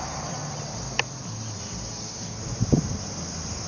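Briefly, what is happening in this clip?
Steady high-pitched buzz of insects in summer grass and trees.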